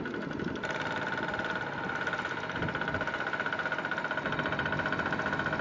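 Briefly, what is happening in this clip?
Kubota two-wheel walking tractors' single-cylinder diesel engines chugging under load as they pull rice-laden trailers through paddy mud, getting louder as they come closer.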